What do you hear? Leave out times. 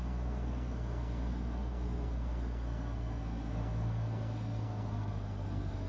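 Cessna 150's piston engine and propeller heard from inside the cockpit, a steady drone at reduced power on final approach.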